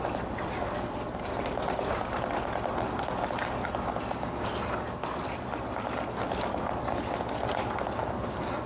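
Thick crème pâtissière being whisked in a saucepan over medium-high heat to fully cook the starch: a quick, irregular run of small clicks and pops from the whisk and the thickening cream.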